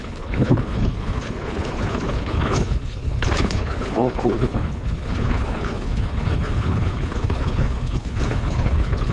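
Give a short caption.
Wind buffeting an action camera's microphone on a mountain bike at speed, over the rumble of knobby tyres rolling on a dirt trail, with occasional knocks and rattles from the bike going over bumps.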